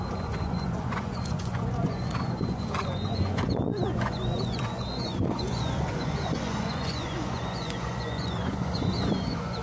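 A bird chirping in a quick repeated phrase, over the soft hoofbeats of a horse trotting on sand footing. A short knock about three and a half seconds in is the loudest sound.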